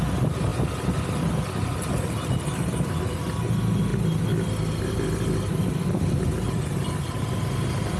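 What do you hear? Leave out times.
City road traffic heard from a moving vehicle: a steady low rumble of engine, tyres and wind on the microphone.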